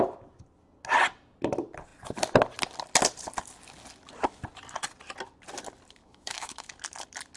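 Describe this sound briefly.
Clear plastic wrapping being torn open and crumpled by hand, a run of short crackly crinkles and rustles.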